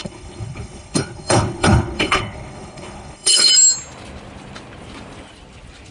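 Sharp metal clicks and knocks of a wrench working the 17 mm slider bolts on a 2001 Mazda MPV's floating front brake caliper, about five in quick succession between one and two seconds in. About three seconds in comes a short, loud, ringing metallic clatter.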